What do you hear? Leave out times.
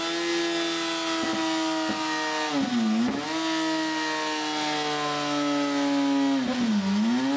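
Suzuki GSX-R 1000's inline-four engine running on a motorcycle dyno.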